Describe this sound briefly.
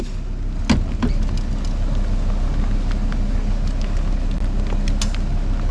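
Vehicle engine and road rumble heard from inside a steel-walled rear compartment.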